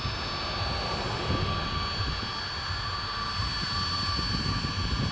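Fokker 100 jet's twin Rolls-Royce Tay turbofans running as the airliner taxis along the runway. A steady whine of several high tones sits over a low rumble.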